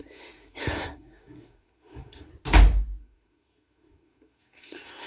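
Thumps: a softer knock about a second in, then a loud, deep thump about three seconds in.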